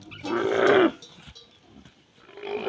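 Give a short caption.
Dromedary camels calling during mating as a bull mounts a couched female.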